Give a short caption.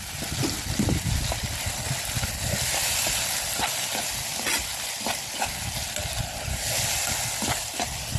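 Chopped onion, herb and barberry filling sizzling in a frying pan over wood embers, with a metal spoon stirring and scraping against the pan in sharp clicks.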